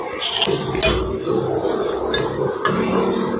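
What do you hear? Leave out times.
A metal spoon clinks and taps against a colander and a ceramic plate as cooked broccoli is served. The sharp clicks come irregularly, about eight in all.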